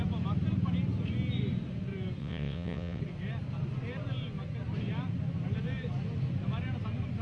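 People's voices talking, with a steady low rumble underneath.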